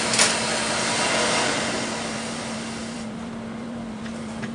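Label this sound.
torch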